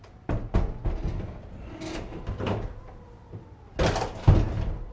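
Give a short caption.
Flat-panel TV being hung on a steel angle-iron wall bracket: a series of knocks, clunks and scrapes as the set is lifted, bumped against the wall and its bracket bolts dropped into the holes of the wall-mounted angle iron.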